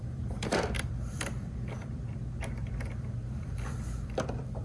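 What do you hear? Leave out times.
Scattered light clicks and taps of hands handling clear acrylic alignment gauge plates against an RC truck's front suspension.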